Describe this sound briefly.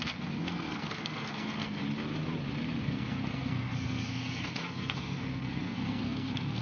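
Vehicle engines running steadily, with the diesel engine of a John Deere 6430 tractor lifting a wrecked banger car on a chain.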